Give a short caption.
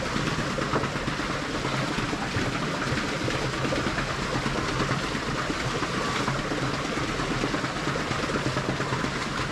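Water churning and splashing close to the microphone as a pedal boat moves through the river: a steady rushing noise with a low hum under it.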